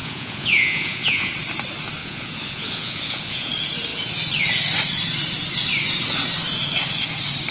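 Four short, high chirps, each sliding quickly down in pitch, twice in quick succession and then twice more a few seconds later, over steady outdoor background noise.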